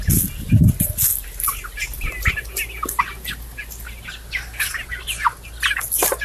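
A flock of seven-week-old Red Ranger broiler chickens making scattered short high calls and clucks while moving about, with wing flaps and rustling. A couple of low thumps come in the first second.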